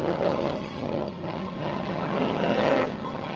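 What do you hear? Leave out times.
Drift cars revving hard as they slide sideways on wet asphalt, engine pitch rising and falling over and over, with tyres skidding and squealing.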